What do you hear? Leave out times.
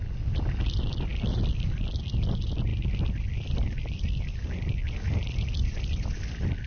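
Wind buffeting an action camera's microphone on a mountain bike riding downhill over a dirt and gravel trail, with tyre noise and many small knocks and rattles from the bike over bumps.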